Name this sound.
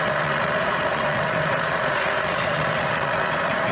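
milling machine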